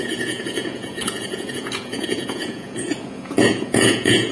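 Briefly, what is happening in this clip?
Cutlery on a plate during a meal.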